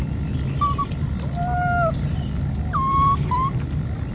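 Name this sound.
monkey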